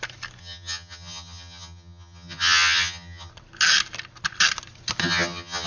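Snail tape runner drawn across the back of a cardstock panel in two strokes: a longer one about two seconds in, and a shorter one about a second later. Light clicks and rustles of card being handled come before and after.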